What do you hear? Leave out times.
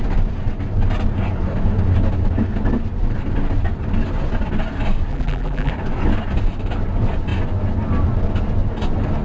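Hino RK8 260 bus running at speed, heard from inside the front of the cabin as a steady engine and road rumble.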